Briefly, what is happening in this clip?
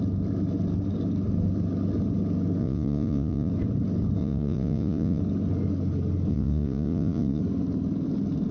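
Motorcycle riding along at around 55–60 km/h, heard from its onboard camera.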